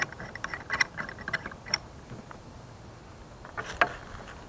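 Sectional staff being twisted into its mount on a magnetometer backpack: a run of quick, irregular clicks and ticks, then after a short lull a single sharp click about four seconds in.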